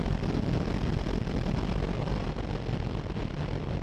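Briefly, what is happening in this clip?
Riding noise from a Kawasaki Z900 motorcycle: wind rushing over the rider's microphone, with the bike's inline-four engine running underneath.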